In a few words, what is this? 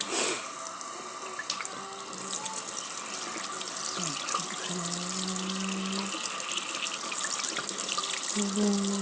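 running tap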